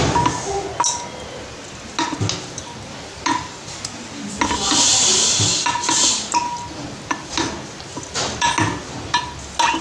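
A utensil clinking and scraping against a stainless steel bowl while stretched mozzarella is pressed in cold water: about a dozen sharp clinks, each with a short metallic ring, with water splashing at the start and sloshing about halfway through.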